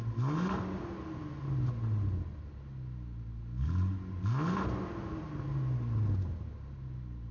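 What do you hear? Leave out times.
2016+ Chevrolet Camaro's 3.6-litre LGX V6 through a Mishimoto Race axle-back exhaust, revved while parked.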